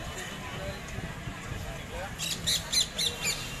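Steady low rumble of a passenger train running, heard from on board. A little past halfway comes a quick run of five or six short, harsh, high calls.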